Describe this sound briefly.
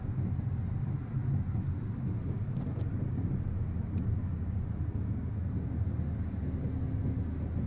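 Steady road and engine rumble heard inside the cabin of a car cruising along a highway, deep and even throughout.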